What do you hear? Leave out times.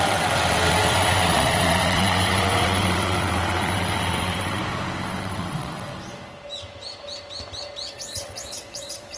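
HOT3500-series diesel railcar running by: engine drone and rail noise.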